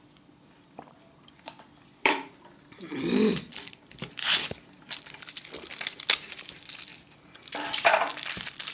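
Plastic crinkling and tearing as juice-box straw wrappers are torn open and the cartons handled: scattered clicks at first, then a dense run of crackles from about seven seconds in. A short, loud, voice-like sound comes about three seconds in.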